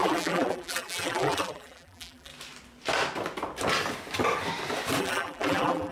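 Cardboard box being handled and opened by hand: irregular scraping and rustling of the cardboard flaps, with a few knocks.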